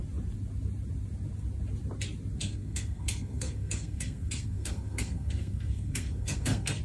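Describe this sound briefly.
A cat's paws and claws pawing and scratching at a blanket and the mat beneath, heard as many sharp, irregular clicks and taps in quick runs.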